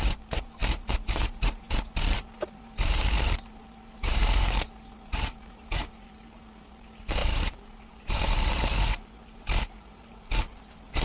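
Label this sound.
tufting gun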